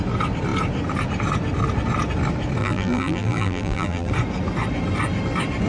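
French bulldog panting quickly and evenly, about two to three breaths a second.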